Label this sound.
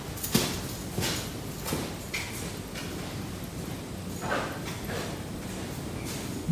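hand tools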